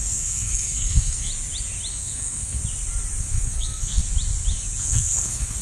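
Field ambience: a steady high insect drone, with a bird's short rising chirps in two quick series and a low rumble on the microphone.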